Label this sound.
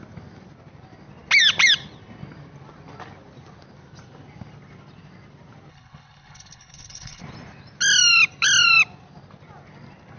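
parakeet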